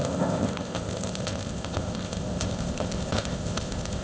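Wood campfire crackling, with scattered sharp pops from the burning sticks; the loudest pop comes a little past three seconds in.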